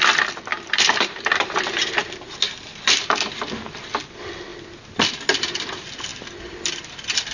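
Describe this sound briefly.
Manfrotto 546B twin-leg video tripod being handled and set up: metal legs knocking and clattering, with sharp clicks of the leg locks.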